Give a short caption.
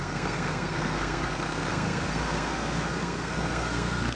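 500cc off-road buggy's single-cylinder engine running under way, its pitch rising and falling as the speed changes, over a steady rush of wind and road noise.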